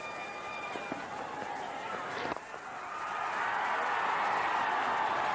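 Stadium crowd at a cricket match, with a single sharp crack of bat on ball about two and a half seconds in. A swelling crowd roar follows as the shot is hit.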